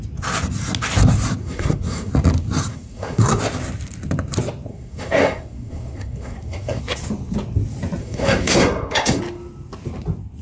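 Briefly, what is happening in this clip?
A 3D-printed plastic gas cap being screwed by hand onto a yard tractor's fuel filler neck: irregular scraping and rubbing with scattered clicks as the tight plastic threads turn. A single sharper knock.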